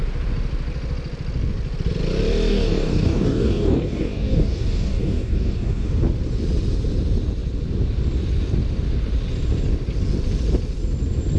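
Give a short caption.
Heavy wind buffeting on a GoPro microphone inside its waterproof case, over a riding KTM Duke motorcycle's engine running underneath.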